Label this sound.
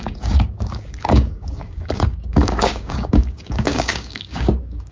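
slime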